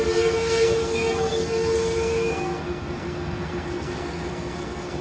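Amtrak passenger train rolling past close by, a steady rumble with sustained mid-pitched tones over it; about three seconds in one tone and the highest hiss drop out and the sound eases a little.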